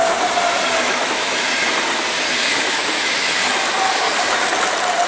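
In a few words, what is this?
train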